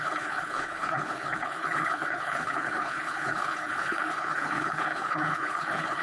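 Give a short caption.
Water rushing and splashing along the hull of a 470 sailing dinghy moving fast, a steady hiss of spray and bow wave.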